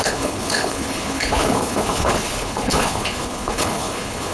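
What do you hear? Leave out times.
Darts being pulled out of a bristle dartboard and gathered in the hand: a few sharp clicks.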